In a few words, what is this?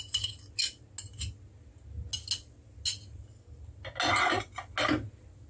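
spoon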